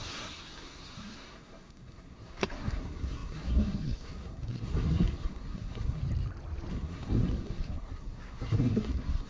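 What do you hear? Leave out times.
Wind buffeting the microphone and water rushing and slapping against a plastic fishing kayak's hull in irregular loud surges while a hooked fish pulls the kayak along.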